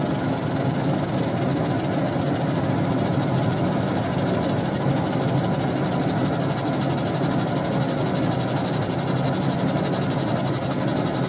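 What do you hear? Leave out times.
Laser engraver running while it engraves a small disc: a steady mechanical hum and whir that holds at one level throughout.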